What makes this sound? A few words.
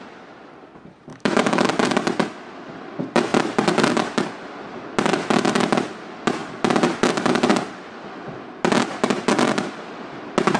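fireworks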